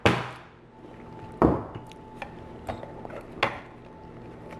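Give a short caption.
Hammer striking a giant lobster claw to crack its very hard shell.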